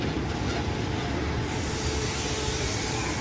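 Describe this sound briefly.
Diesel multiple-unit express train drawing into the station.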